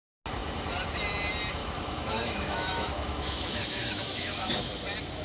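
Heavy industrial roller machine running: a steady low hum and mechanical din, joined about halfway through by a constant hiss, with voices faintly in the background.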